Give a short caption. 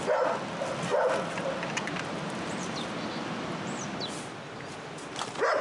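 A dog barking in short bursts.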